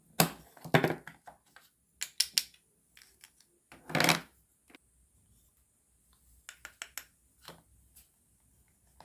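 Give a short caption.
Wooden toy food pieces and wooden toy tongs knocking and clattering as they are handled, picked up and set down. The knocks come at irregular intervals, with a few longer, louder ones.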